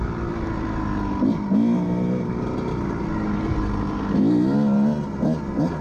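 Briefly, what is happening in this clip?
Dirt bike engine being ridden hard, its pitch climbing and dropping again and again as the throttle opens and the gears change.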